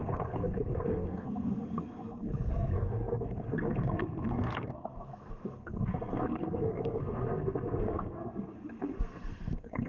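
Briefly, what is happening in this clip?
Muffled water gurgling and bubbling through an underwater camera's housing while diving, loud and continuous with irregular swells.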